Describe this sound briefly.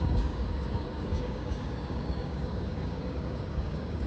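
Sydney light rail tram moving along the street track: a low rumble with a steady electric whine that slowly fades, under general city-street ambience.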